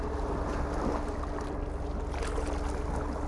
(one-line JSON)
{"title": "Quillebeuf-sur-Seine, France - High tide", "date": "2016-07-22 12:30:00", "description": "Recording of the high tide in the Seine river, the river is flowing backwards. A big boat is passing by the river.", "latitude": "49.47", "longitude": "0.53", "timezone": "Europe/Paris"}